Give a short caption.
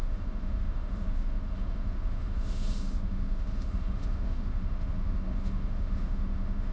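Motor vehicle engine and road noise, a steady low rumble as heard while riding in the vehicle.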